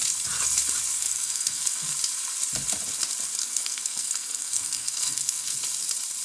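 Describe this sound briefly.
Sliced calabresa sausage sizzling in hot oil in an aluminium frying pan.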